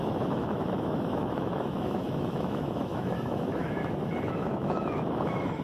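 Steady rushing of surf breaking on a sand beach, mixed with wind buffeting the microphone.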